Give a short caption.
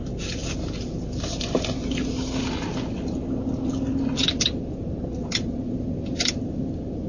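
Close-up chewing and biting of a fried chicken sandwich, with scattered sharp mouth clicks between bites.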